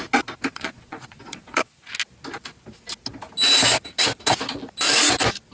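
Small clicks as a metal latch and its screws are handled. Then a cordless drill drives a screw through the latch into the polystyrene box in two short runs, about three and a half seconds in and again a second later.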